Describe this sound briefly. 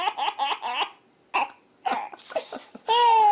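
A baby laughing hysterically: a quick run of high-pitched laugh pulses, a short pause for breath.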